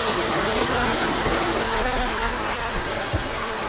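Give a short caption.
Ocean surf washing up onto a sandy beach.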